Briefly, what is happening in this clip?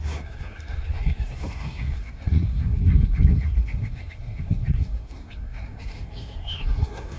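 Open-air field ambience: wind gusting on the microphone.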